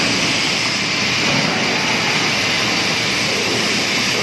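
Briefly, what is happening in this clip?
Steady, loud machinery noise in a fabrication workshop: an even hiss over a low rumble, with no clear tone or rhythm.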